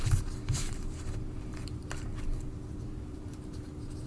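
Hands handling a ribbon bow and a card on a craft mat: two brief rustles with soft bumps in the first second, then faint scattered rustling and small clicks over a faint steady hum.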